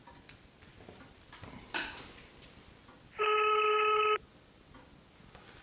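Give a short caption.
Telephone ringback tone heard over the line while an outgoing call waits to be answered.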